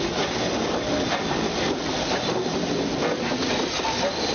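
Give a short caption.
BR Standard Class 5 4-6-0 steam locomotive 73096 pulling a train away, heard from the train.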